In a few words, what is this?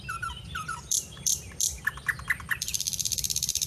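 bird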